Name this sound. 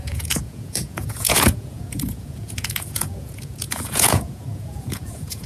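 binder pages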